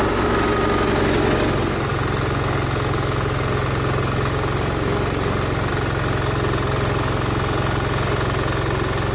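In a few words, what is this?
bandsaw mill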